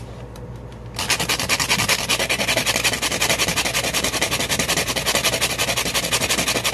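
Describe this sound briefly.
Saigon cinnamon being grated on a small metal hand grater.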